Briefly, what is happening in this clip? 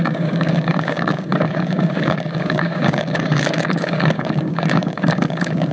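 Mountain bike riding over a rocky dirt trail: a steady rush of tyre and wind noise with frequent clicks and knocks from the bike rattling over stones and bumps.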